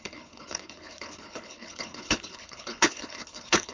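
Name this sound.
bicycle engine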